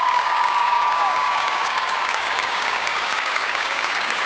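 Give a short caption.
Large arena audience applauding steadily after a skating routine.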